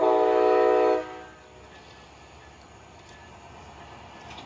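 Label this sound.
train horn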